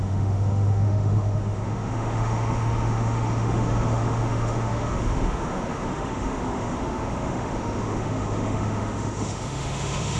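Car engine and tyre noise heard inside the cabin while climbing a mountain road: a steady low engine hum that shifts slightly in pitch, over road rumble.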